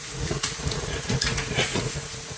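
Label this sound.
carabiner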